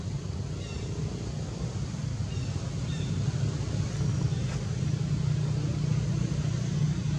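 A steady low engine hum, like a motor vehicle running nearby, growing slightly louder after the middle, with a few faint, short high chirps above it.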